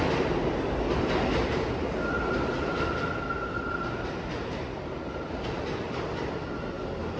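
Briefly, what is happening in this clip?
New York City subway train running through the station.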